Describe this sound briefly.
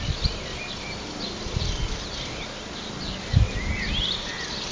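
Small birds chirping and twittering in short high calls throughout.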